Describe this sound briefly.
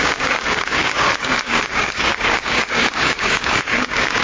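Spectators applauding.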